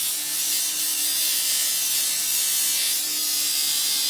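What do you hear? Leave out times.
Pedestal buffing machine's wheel spinning with a loud hiss as a small metal shower fitting is pressed against it for polishing.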